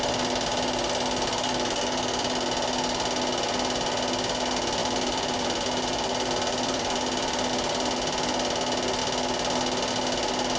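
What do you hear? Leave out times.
Cine film projector running: a steady mechanical whirr with a constant hum and occasional faint clicks.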